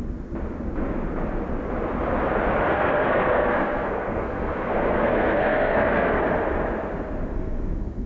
Altstadt, Düsseldorf, Deutschland - Düsseldorf, Bridge Oberkassel, bridge abutment
Inside the bridge abutment of the Oberkasseler bridge. The sounds of car traffic and trams passing by and reverbing in the inner bridge hall.
This recording is part of the exhibition project - sonic states
soundmap nrw - topographic field recordings, social ambiences and art places